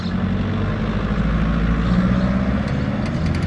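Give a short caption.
A Nissan Patrol 4WD driving on a gravel bush track.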